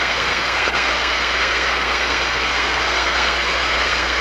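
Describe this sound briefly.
Studio audience applauding steadily, with a faint voice or whistle rising and falling a couple of times.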